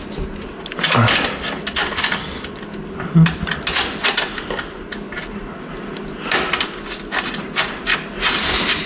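Irregular metallic clicks and clinks of a socket wrench and bolts being worked on a frame brace, with a louder clank about a second in and a run of quicker clicks later on.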